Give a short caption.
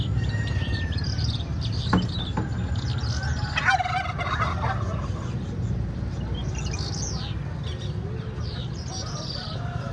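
Many caged birds chirping and calling over one another, with a few lower, louder calls among the high chirps and a steady low rumble underneath.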